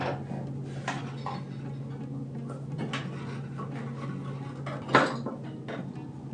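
Light metallic clinks and taps of stainless steel cable hardware being handled and adjusted while the cables are tensioned. There are several scattered strikes, the sharpest about four and a half seconds in, over a steady low hum.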